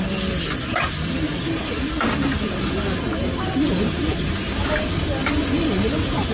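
Portable gas stove burner hissing steadily under a kettle, with two sharp clicks, the first a little under a second in and the second about a second later.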